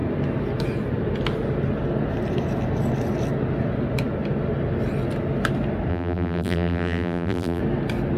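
Scattered small clicks and ticks of jumper wires and connectors being handled on a circuit board, over a steady low hum.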